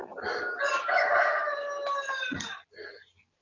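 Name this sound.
animal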